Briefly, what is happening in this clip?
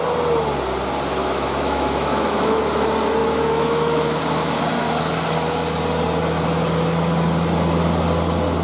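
Heavy cargo truck's engine running as the truck drives off around a bend.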